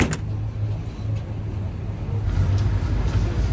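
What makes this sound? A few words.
vending machine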